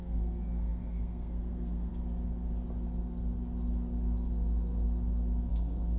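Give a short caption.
Steady low rumble and hum inside an ICE high-speed train standing at a platform.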